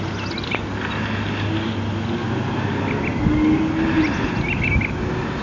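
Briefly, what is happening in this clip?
Small birds chirping now and then, short high calls, over faint outdoor background noise.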